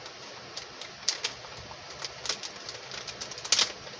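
A few short crinkles and crackles of a plastic seasoning sachet being handled and opened, the sharpest about a second in and again near the end, over a steady faint hum.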